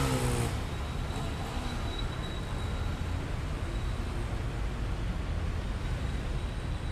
Av. El Poblado, Medellín, El Poblado, Medellín, Antioquia, Colombia - Frente a la bomba de gasolina
En este paisaje se escucha el tráfico denso de la avenida el Poblado
Valle de Aburrá, Antioquia, Colombia, September 2022